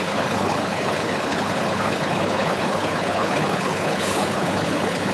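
A large engine running steadily, with a constant low hum.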